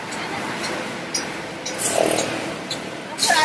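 Thin plastic bag crinkling in short bursts as papayas are put into it, over a steady background of outdoor street and market noise. A brief voice comes in near the end.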